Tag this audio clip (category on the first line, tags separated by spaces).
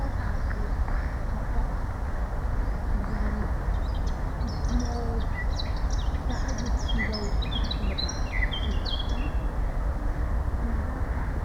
Soundscapes > Nature
phenological-recording nature meadow natural-soundscape raspberry-pi field-recording alice-holt-forest soundscape